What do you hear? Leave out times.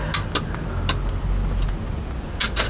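Light clicks and taps in small scattered clusters, made as a paintbrush is worked between a paper-plate palette and a glued model base.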